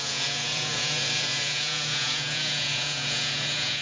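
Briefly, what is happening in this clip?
Several small two-stroke moped engines revving hard, their buzzing pitch rising and falling as they accelerate and pass.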